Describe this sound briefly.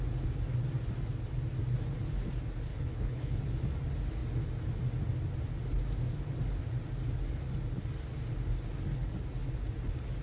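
Inside a moving car's cabin in heavy rain: a steady low road rumble with the hiss of rain and tyres on a wet road.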